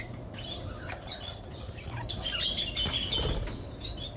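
Small cage birds chirping in an aviary, in short high clusters, with a brief flutter of wings a little after three seconds in.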